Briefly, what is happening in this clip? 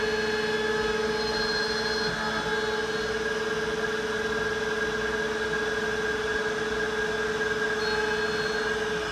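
Makita trim router spinning at high speed as the spindle of a homemade CNC machine, its bit milling pockets into a board: a steady whine.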